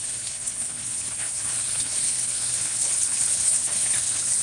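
Onions, garlic, scallion and salt cod frying in coconut oil in a non-stick pan: a steady sizzle with light crackling.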